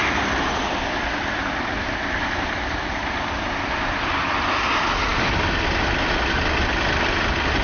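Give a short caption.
Diesel engines of parked fire engines and ambulances running at idle, a steady mechanical running noise.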